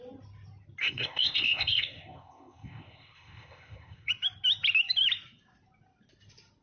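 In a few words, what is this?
bulbul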